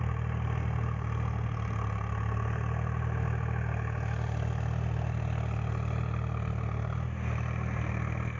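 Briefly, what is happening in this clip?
Sonalika DI 745 III Sikander tractor's 50 hp diesel engine running steadily as the tractor works through a flooded, muddy paddy field. It grows slowly louder as it comes closer.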